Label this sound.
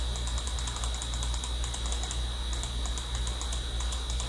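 clicking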